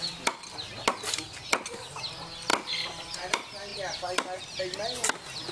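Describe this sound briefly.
Large knife chopping roast pork on a round wooden chopping board.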